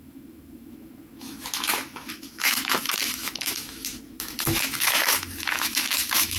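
A small plastic Stikeez blind-bag packet crinkling and tearing as it is pulled open by hand, in quick irregular crackles starting about a second in.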